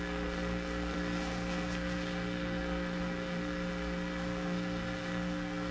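Steady electrical mains hum, a low buzz with a ladder of overtones, over otherwise near silence.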